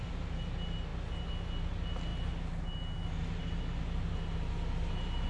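An articulated lorry's reversing alarm giving evenly spaced high beeps as the truck backs up slowly, over the steady hum of its diesel engine at low revs.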